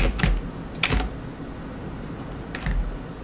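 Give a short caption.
Computer mouse clicking, about eight short clicks at irregular intervals, as points of a polyline are placed one by one.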